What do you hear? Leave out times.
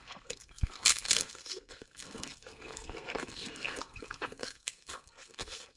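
Close-miked eating sounds: oven-grilled red sea bream being picked apart with wooden chopsticks and a gloved hand, and chewed. There are irregular small clicks and wet smacks throughout.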